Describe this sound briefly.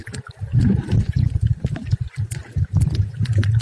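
Underwater sound picked up by a camera moving over a coral reef: an irregular, muffled low rumbling and sloshing of water, with many scattered sharp clicks throughout.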